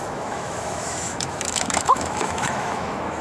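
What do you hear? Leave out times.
Clicks, a short squeak and handling noise of someone climbing out of a Chevrolet Express van's cab.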